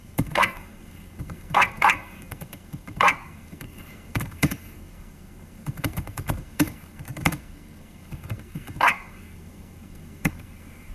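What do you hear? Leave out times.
Computer keyboard being typed on slowly: scattered single keystroke clicks, sometimes two in quick succession, with pauses between, over a low steady hum.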